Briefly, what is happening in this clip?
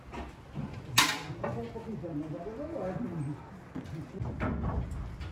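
Indistinct voices talking in the background.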